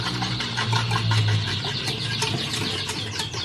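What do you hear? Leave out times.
Wire whisk stirring a thin liquid mixture of starch, sugar and instant coffee in a small saucepan, with continuous rapid scraping and swishing strokes against the pan.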